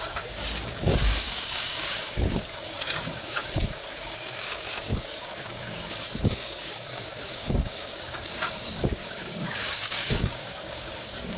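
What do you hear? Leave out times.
Stick (arc) welding on steel tubing: the arc hisses and crackles, louder and softer as it goes.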